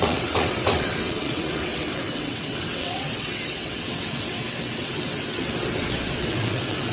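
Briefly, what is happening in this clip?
Steady background hiss of outdoor ambience.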